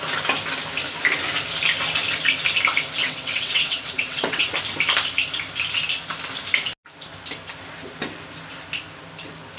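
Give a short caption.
Tengra fish sizzling and crackling in hot mustard oil in an iron kadhai as they finish frying, the sizzle slowly dying down.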